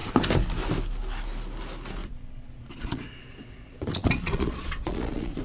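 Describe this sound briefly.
Cardboard shipping case being torn open by hand and its boxes pulled out: repeated tearing, rustling and scraping of cardboard with small clicks.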